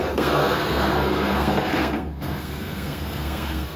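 Handheld steam cleaner hissing while its brush nozzle scrubs a ceramic sink basin and tap, with a sharp click just after the start and a brief break in the hiss about two seconds in.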